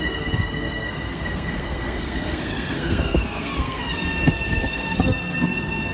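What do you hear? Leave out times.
Long Island Rail Road electric train pulling in along the platform: a steady rumble of wheels on rail, with a high whine that holds steady.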